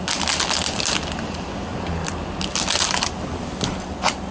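Bursts of crinkling and rustling from materials being handled by hand: a cluster just after the start and another around three seconds in, with two short sharp clicks near the end.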